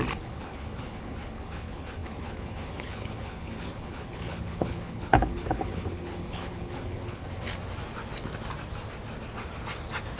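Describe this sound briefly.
Dogs panting.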